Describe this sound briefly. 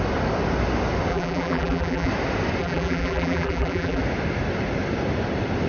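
Ocean surf and wind: a steady rushing noise that slowly swells and eases.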